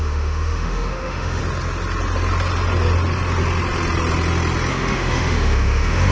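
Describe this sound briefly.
Powertrac Euro 60 tractor's diesel engine working under load as the tractor pushes through deep mud and lifts its front loader bucket.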